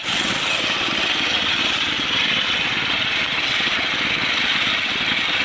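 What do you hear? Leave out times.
Chickens clucking, with a few sharp clicks.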